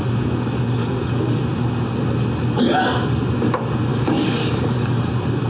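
Room tone with a steady low hum, broken by a few brief noises about two and a half, three and a half and four seconds in.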